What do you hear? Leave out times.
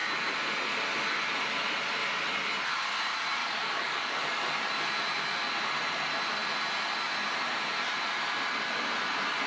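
Hand-held electric heat gun running steadily, an even rush of blown air with a thin high whine over it.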